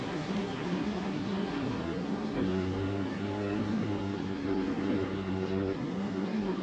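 A motor running with a steady pitched hum. Its tone shifts and grows fuller about two and a half seconds in.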